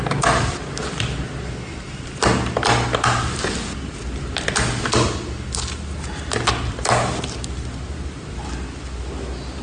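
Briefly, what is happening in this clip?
Thick slime being kneaded and squeezed by hand, giving sharp sticky clicks and pops as trapped air bursts.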